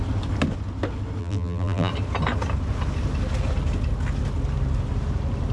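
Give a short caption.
Fishing boat's engine running steadily.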